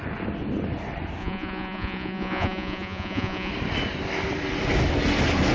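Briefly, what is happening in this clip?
Engine drone of an Avro Lancaster bomber's four Merlin piston engines together with a jet flying in formation, growing steadily louder as the pair approach.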